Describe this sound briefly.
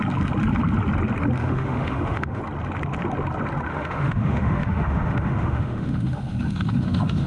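Underwater recording: a steady low rumble with the drone of a boat engine carried through the water.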